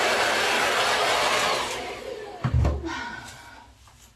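Handheld hair dryer blowing steadily, switched off about two seconds in, its motor and fan winding down with a falling whine. A thump comes as it dies away.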